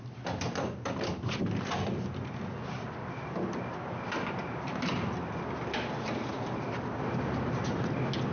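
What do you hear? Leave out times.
A door being unlocked and opened.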